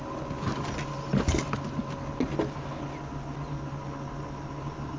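An electric boat motor hums steadily. There is a short cluster of knocks about one and a half seconds in and a sharp single knock about two and a half seconds in.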